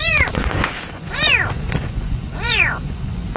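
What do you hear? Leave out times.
A young kitten separated from its mother crying repeatedly.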